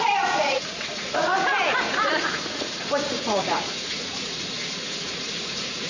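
Showers running: a steady hiss of water spray in a tiled shower room. Short bursts of voices, calls or exclamations, break in over it during the first four seconds.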